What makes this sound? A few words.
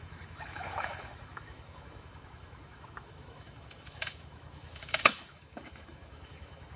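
wading water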